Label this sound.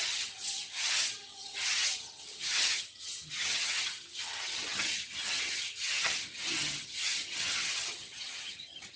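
broom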